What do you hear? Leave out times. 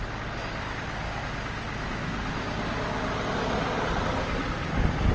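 Fire truck engine running under a steady rushing noise.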